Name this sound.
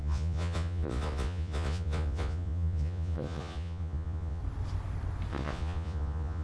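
hum and knocks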